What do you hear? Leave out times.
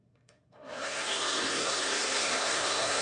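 Festool Domino XL DF 700 joiner with its 14 mm cutter switching on, running at speed and plunging into a hardwood handrail fitting to cut a mortise, with the attached Festool dust extractor running too.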